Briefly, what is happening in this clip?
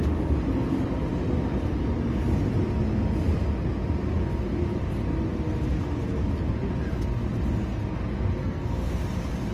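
MTR M-Train electric multiple unit heard from inside the car as it runs into a station and slows, a steady rumble with a low hum that eases slightly as it brakes.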